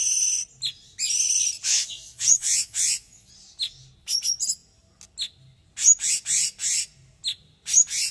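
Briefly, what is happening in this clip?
Orange-bellied leafbird (cucak cungkok) singing in harsh, dense bursts of rapid high chattering notes with short pauses between them.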